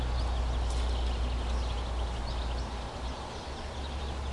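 Outdoor rural ambience: small birds chirping in quick scattered calls over a steady hiss and a low rumble.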